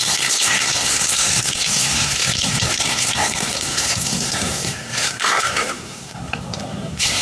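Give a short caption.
Battered radish-flower pakoras deep-frying in hot oil in a karahi, the oil sizzling with a dense crackle.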